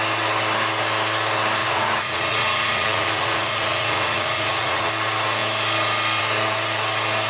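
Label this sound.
milling machine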